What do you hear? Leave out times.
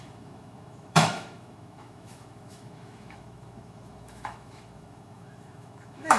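Cookware knocking on a hard kitchen surface.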